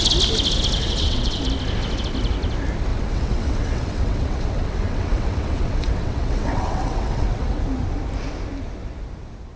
pond covered with thin, smooth ice, collecting and throwing small stones on to the surface, passers-by chatting, cars passing